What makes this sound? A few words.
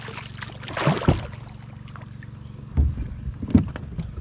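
fish splashing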